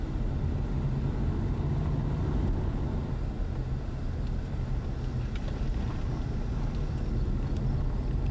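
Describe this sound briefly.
A car driving at road speed: a steady rumble of engine and tyre noise.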